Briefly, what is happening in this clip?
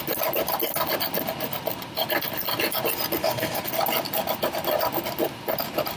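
Soldering iron tip scrubbed rapidly back and forth on sandpaper to clean it: a dry rasping in quick strokes.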